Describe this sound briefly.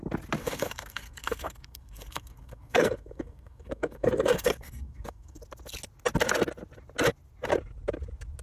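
Hands handling a clear Lexan RC car body shell and decal sheet while sticking on decals: scattered irregular taps, clicks and rustles.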